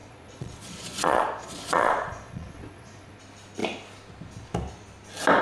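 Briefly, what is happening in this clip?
Kitchen knife slicing a cucumber on a wooden cutting board.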